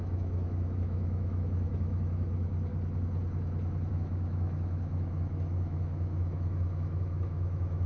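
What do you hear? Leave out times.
Truck's diesel engine idling steadily: a low, even hum heard from inside the cab.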